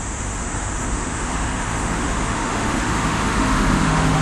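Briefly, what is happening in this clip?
Street traffic: a car driving past on the road.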